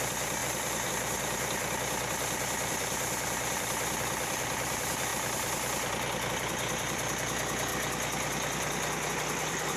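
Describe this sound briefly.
1998 Cummins ISM inline-six diesel engine idling on a test run, a steady diesel clatter.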